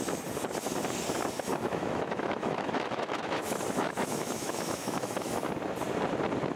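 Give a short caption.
Wind rushing over a microphone held out of the window of a moving diesel-hauled train, with the steady running noise of the train beneath.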